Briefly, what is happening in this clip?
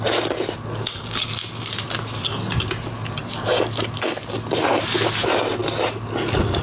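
Close-miked crackling and crunching of raw, soy-marinated shrimp shells being pulled apart and peeled by plastic-gloved hands, mixed with chewing, in irregular bursts.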